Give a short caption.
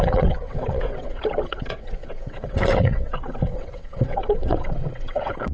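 Underwater noise picked up by a diver's camera: a low rumble of moving water with irregular muffled knocks and clicks.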